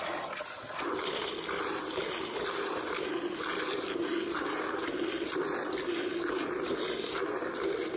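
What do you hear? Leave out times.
Water buffalo milked by hand into a steel bucket.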